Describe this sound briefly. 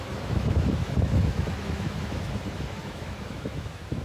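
Wind buffeting an outdoor phone microphone: a steady low rumble with several louder gusts.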